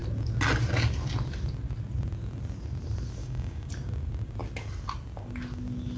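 Close-up mouth sounds of eating a wet red clay paste off a metal spoon: lip smacks and sticky clicks, loudest about half a second in, over a steady low rumble, with a short steady hum near the end.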